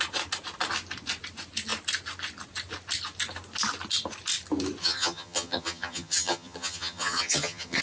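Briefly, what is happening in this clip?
Close-miked chewing of jjajangmyeon (black bean sauce noodles), with irregular clicks of a metal spoon scraping sauce from a bowl.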